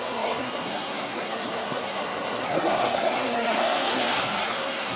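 A jet ski's engine running out on the water, its pitch rising and falling, over the steady wash of small waves breaking at the shoreline.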